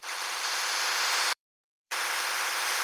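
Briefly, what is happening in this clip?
Electric nail drill with a carbide burr grinding toenails.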